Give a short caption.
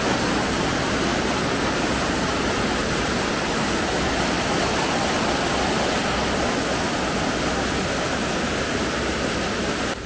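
Small waterfall.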